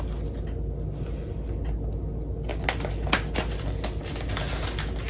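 Paper banknotes and plastic binder envelopes being handled: soft rustling with a few light clicks and taps, mostly in the second half, over a steady low hum.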